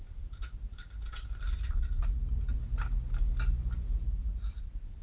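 Small clicks and light scrapes from a metal fuel tube and its plastic fitting being turned and handled. A low rumble sits beneath them from about two seconds in until near the end.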